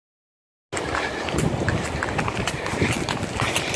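Silence for about the first second, then outdoor ambience with irregular footsteps and small clicks on dry grass and leaves, one sharper click near the end.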